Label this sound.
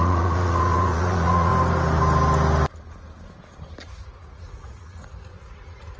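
wheel loader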